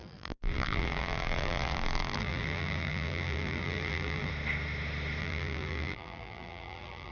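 Dive boat under way: its engine runs with a steady hum over rushing water from the wake. The sound starts abruptly about half a second in and drops in level twice.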